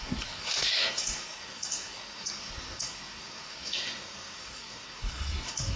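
Computer mouse clicking: several single sharp clicks, about half a second to a second apart, with a few low thumps near the end.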